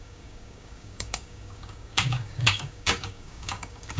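Computer keyboard being typed on: about eight separate keystrokes in uneven short runs, starting about half a second in, a few of them with a low thud.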